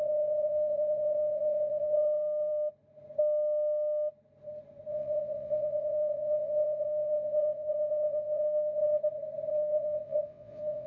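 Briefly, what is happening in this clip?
Morse code (CW) signals on the 80-metre band heard through an HF transceiver's receiver with a narrow 600 Hz filter: a near-continuous tone over band noise.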